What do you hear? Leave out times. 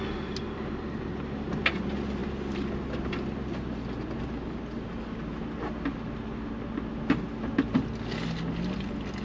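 Ford Bronco's engine running at low trail speed, its pitch rising and falling as the throttle changes while crawling an off-road trail. A few sharp knocks come through.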